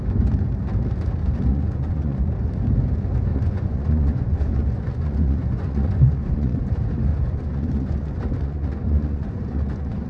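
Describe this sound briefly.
Heavy rain falling on a moving car, with a steady low rumble underneath.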